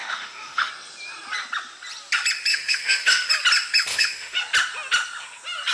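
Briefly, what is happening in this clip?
A pack of dholes calling in rapid, overlapping high-pitched yelps and whistling chatter, as they mob a leopard they have treed.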